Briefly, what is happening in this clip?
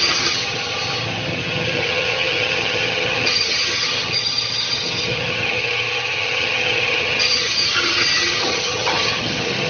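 Sliding table saw running steadily.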